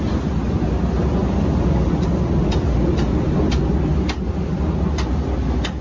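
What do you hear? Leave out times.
Steady low engine rumble.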